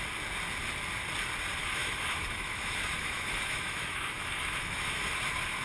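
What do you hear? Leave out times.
Motorcycle on the move: wind rushing over the microphone with road and engine noise, building steadily louder as the bike gathers speed.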